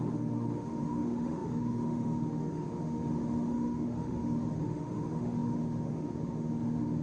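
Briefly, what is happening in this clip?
Cessna 404's twin piston engines and propellers heard from the cockpit: a steady droning hum on final approach.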